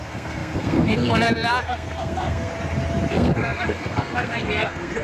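Voices talking over the steady low running noise of a moving motorised chariot vehicle.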